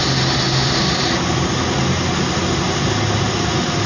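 Box-mod e-cigarette coil firing during a drawn vape hit: a hiss with a faint high whine that cuts off suddenly about one and a half seconds in. Under it runs the steady hum of a box fan.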